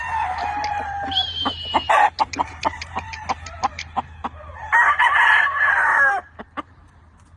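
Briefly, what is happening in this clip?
Several gamefowl roosters crowing in turn.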